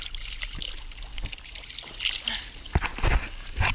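Choppy seawater splashing and lapping close to the microphone, then a few heavy thumps about three seconds in and again near the end as the surfer reaches the inflatable dinghy and grabs its side tube.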